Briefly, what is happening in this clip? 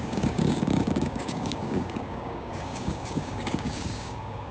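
Handling noise from a hand turning and feeling a pair of Air Jordan 4 sneakers: irregular light knocks and clicks with rustling of the shoe material.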